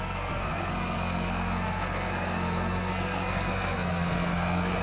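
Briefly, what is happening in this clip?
Sonalika tractor's diesel engine running loud and steady under heavy load as it drags a loaded earth leveller through loose soil. Its pitch wavers a little as the load changes.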